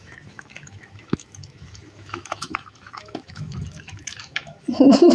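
Raccoons chewing and crunching nuts and fruit, heard as quiet scattered crunches and small clicks, with one sharp click nearly one and a half seconds in.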